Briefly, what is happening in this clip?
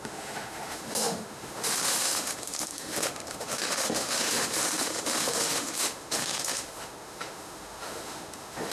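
Handling noise.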